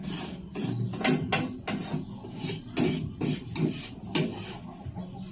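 Metal ladle scraping and knocking against a frying pan on a gas stove, stirring oil and breading mix into a gravy base: a dozen or so quick irregular strokes, about three a second, stopping about four and a half seconds in.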